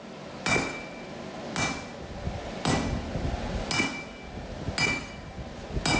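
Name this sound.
hammer on anvil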